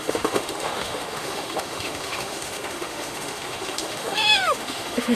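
A cat meows once, a short call that rises then falls in pitch, about four and a half seconds in, over a steady wash of rain; a few faint clicks come near the start.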